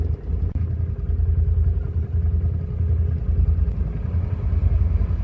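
Can-Am ATV engine idling steadily, a low rumble.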